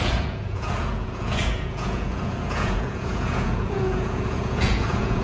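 Swaraj 855 tractor's diesel engine running during a test start, a steady low rumble with a few brief swells in level.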